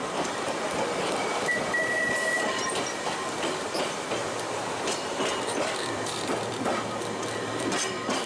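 Manx Electric Railway tram running along the track, heard from aboard the car: steady rolling noise with clicks from the wheels over the rails. A thin high wheel squeal sounds briefly at the start and again about one and a half seconds in, as the car takes a curve.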